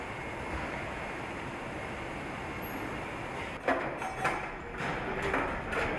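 Car assembly plant noise: a steady mechanical hum, then, from about three and a half seconds in, a run of sharp metallic clanks and knocks with brief ringing.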